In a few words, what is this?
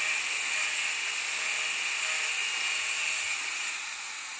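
power tool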